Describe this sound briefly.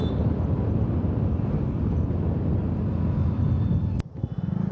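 Wind rushing over the microphone together with engine and road noise from a moving motorbike.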